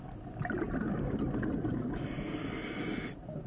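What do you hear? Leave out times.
Scuba diver breathing through a regulator underwater.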